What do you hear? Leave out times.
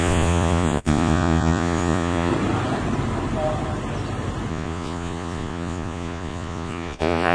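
Outdoor street ambience.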